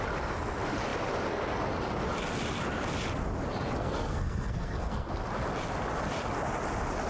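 Waves washing against jetty rocks, with wind buffeting the microphone in a steady, loud rush.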